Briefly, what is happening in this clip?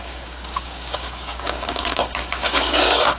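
Cardboard mailer box being opened by hand: scattered scraping and rubbing of cardboard as the taped lid is slit and worked open.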